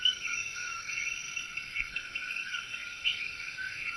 This kind of nightlife is more lively and frenzied than the one in a city club. Snippet of a sound landscape recorded in our house near el Toro Negro forest in Puerto Rico, where we could hear the deafening, yet luscious and vivid sounds of many insects, birds and frogs among unidentified buzz of distant activity.
In Puerto Rico frogs receive the onomatopoeic name of “coqui” because their sound resembles more the chirping and singing that birds usually do. Their call is composed by two syllables: deeper [koo] to put off other males and mark their territory, and higher [kee] to attract females (Narins, P. and Capranica, R. 1976. Sexual differences in the auditory system of the tree frog Eleutherodactylus coqui. Science, 192(4237), pp.378-380). Reaching up to 95dB from 3 feet away, the species heard in this recording is Eleutherodactylus coqui, arguably one of the loudest frogs in the world (Narins, P. 1995. Frog Communication. Scientific American, 273(2), pp.78-83).